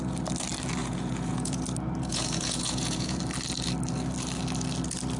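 Crunching bites into a crispy fried lumpia (Filipino spring roll) and chewing it, the fried wrapper crackling in clusters of sharp crunches.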